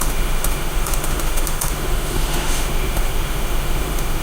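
Computer keyboard keys tapped lightly: a handful of separate keystrokes, most of them in the first two seconds, then sparser.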